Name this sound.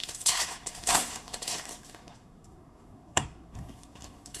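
card pack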